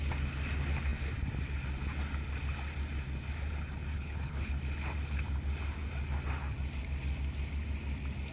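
A catamaran's bow moving through open water: a steady rush of water against the hull, with wind buffeting the microphone as a low, fluttering rumble underneath.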